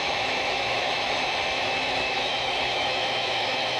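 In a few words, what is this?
drill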